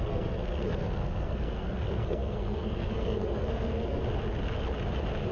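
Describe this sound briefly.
Steady rush of wind on the microphone mixed with the rolling noise of a mountain bike's studded tyres on the trail while riding.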